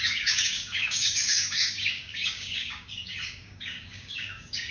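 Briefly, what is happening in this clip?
Budgerigar chattering and warbling nearly without pause, a fast stream of high chirps and squawks: the courtship warble of a male budgie courting a female. A few soft low thumps come in between.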